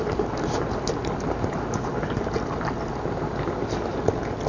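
Pan of budae-jjigae (Korean army stew) boiling: steady bubbling with many small scattered pops, and close chewing.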